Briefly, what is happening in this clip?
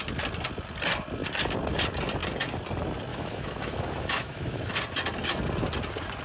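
IHI mini excavator's diesel engine running steadily as it works, with frequent sharp knocks and clanks as the bucket digs into and scrapes rocky soil.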